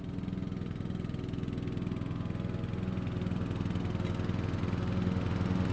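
Commercial zero-turn mower engine idling steadily with an even pulse. It fades in at the start and grows slightly louder.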